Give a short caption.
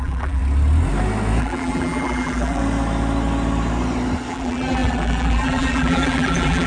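CAT 247B2 compact track loader's diesel engine running close by, its engine speed changing several times.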